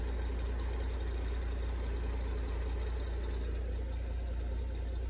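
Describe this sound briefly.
International semi tractor's diesel engine running steadily.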